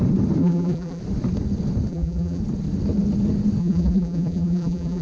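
Dog sled running along a packed snow trail: a steady, loud rumble and hiss from the sled moving over the snow, with wind buffeting the microphone.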